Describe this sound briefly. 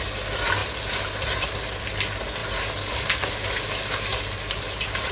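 Onion, tomato and spice masala sizzling in a stainless steel pot as a spatula stirs it, with many small scrapes and taps of the spatula against the pot.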